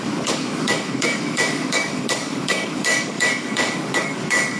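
Hand hammer striking a white-hot, fluxed bundle of blister steel on an anvil in light, even blows, about three a second, each with a short ringing note: forge-welding the layers into shear steel. A steady low hum runs underneath.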